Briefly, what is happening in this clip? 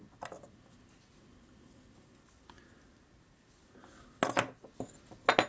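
Scattered light metallic clicks and clinks of a disassembled folding knife's steel parts being handled and set down on a wooden table, among them the blade, a loose caged pivot bearing ring and small screws.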